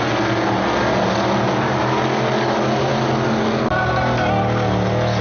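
Engines of racing combine harvesters running steadily, with the engine note changing abruptly about three and a half seconds in.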